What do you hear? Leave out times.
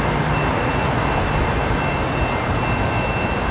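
Distant diesel freight locomotives approaching, heard as a steady low rumble.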